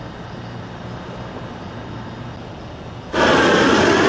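A quiet, steady hiss with a faint low hum, then, about three seconds in, a loud, steady gas torch flame noise sets in suddenly.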